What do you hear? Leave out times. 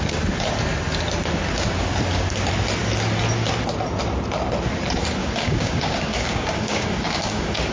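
Hooves of two heavy draught horses clip-clopping on the asphalt as they pull a brewery dray, with the steady low hum of traffic engines underneath.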